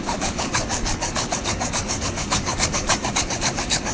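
Small hacksaw cutting through the plastic housing of a water-purifier filter cartridge, in rapid, even back-and-forth strokes.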